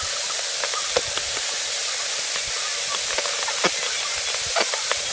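A steady hiss with many small scattered ticks and pops throughout, and a brief high chirp right at the start.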